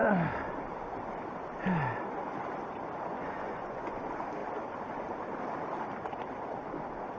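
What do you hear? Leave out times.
Fast mountain river rushing steadily.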